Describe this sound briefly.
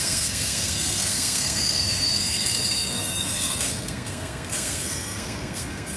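Double-stack container cars rolling past on a curve. A steady low rumble of wheels on rail runs underneath high-pitched wheel squeal that comes and goes several times as the wheel flanges grind around the curve.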